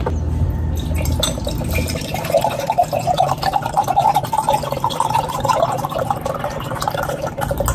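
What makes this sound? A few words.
pouring juice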